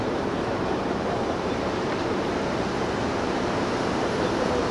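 Steady rushing rumble from a large cruise ship manoeuvring away from its berth, with water churning around the hull.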